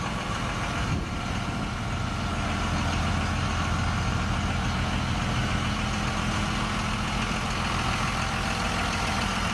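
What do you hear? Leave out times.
Dodge Ram 2500 pickup's Cummins 5.9-litre inline-six diesel idling steadily.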